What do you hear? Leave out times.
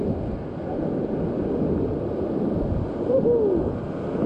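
Whitewater rapid rushing steadily around a raft.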